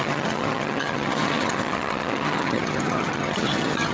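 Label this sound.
street traffic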